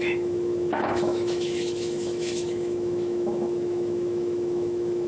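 A painted canvas being handled on a plastic-covered table: one short knock about half a second in, then faint rustling. A steady hum runs underneath.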